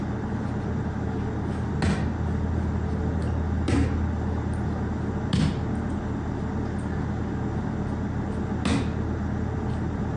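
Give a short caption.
Hands shaping sourdough on a wooden bench: five sharp slaps and taps of hands and dough against the wood as the loaf is folded and rolled, over a steady low hum.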